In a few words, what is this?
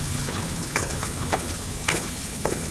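footsteps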